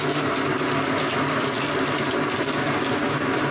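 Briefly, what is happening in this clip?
Steady rush of a high gas burner flame searing pork trotters held in a wire grill basket.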